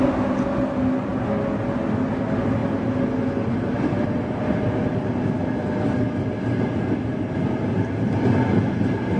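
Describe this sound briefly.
Frecciarossa ETR 500 high-speed electric train running past along the platform: a steady rolling noise from the passenger cars.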